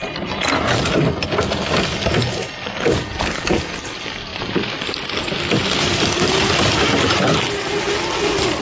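Traxxas TRX-4 RC rock crawler driving on a dirt trail: its small electric motor and gear drive whine, steadier in the second half, over irregular crunching and clicking of tyres on rocks and gravel.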